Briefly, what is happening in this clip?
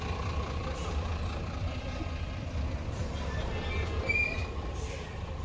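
Low, steady rumble of heavy diesel container trucks running close alongside, heard from inside a car, with a few faint thin high tones over it.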